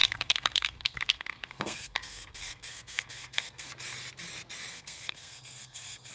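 Aerosol spray can shaken with a rapid rattle of clicks, then from about one and a half seconds in spraying with a hiss broken by many short gaps as it is pressed in bursts.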